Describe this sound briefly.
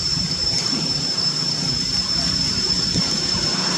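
Steady outdoor background.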